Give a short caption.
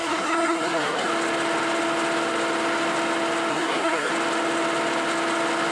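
1956 Herbert No. 4 capstan lathe running with a steady hum and whine while a Coventry die head cuts an M20 thread on 20 mm bar.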